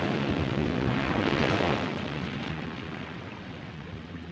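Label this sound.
ocean waves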